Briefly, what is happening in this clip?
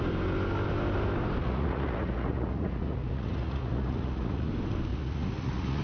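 Yamaha motor scooter running as it is ridden through traffic, its engine pitch rising and falling with the throttle under steady road and wind noise on a helmet-mounted microphone.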